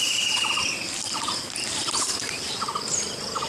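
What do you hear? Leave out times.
Birds calling over a steady high insect drone.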